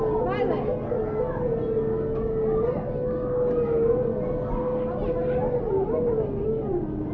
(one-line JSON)
{"title": "Maryland Science Center, Baltimore, MD, USA - The Sunken Hum Broadcast 166 - Sounds at the Science Center - 15 June 2013", "date": "2013-06-14 12:30:00", "description": "Messing with fun things at the Science Center.", "latitude": "39.28", "longitude": "-76.61", "altitude": "11", "timezone": "America/New_York"}